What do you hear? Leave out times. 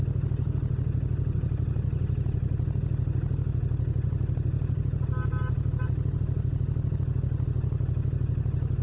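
Yamaha MT-07's 689 cc parallel-twin engine idling steadily at a standstill.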